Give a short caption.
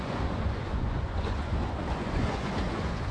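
Small sea waves breaking and washing up onto the shore and against a concrete sea wall, swelling now and then as a wave comes in. Wind rumbles heavily on the microphone throughout.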